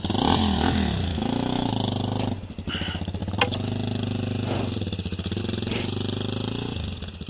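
Dirt bike engine revving up and down in the first second, then running steadily under light throttle as it moves over rough ground.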